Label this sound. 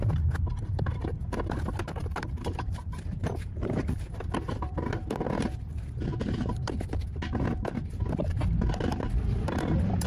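metal parts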